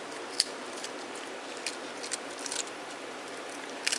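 A few sharp clicks over a steady background hiss: a small dog's teeth on a hard bone-shaped dog biscuit as it mouths and drops it. The loudest click comes about half a second in, and a few weaker ones follow around two to three seconds in.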